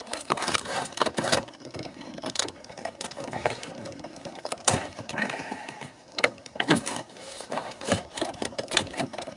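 A screwdriver and hands working at plastic clips and connectors behind a car's instrument cluster: irregular clicks, taps and scrapes of metal on plastic.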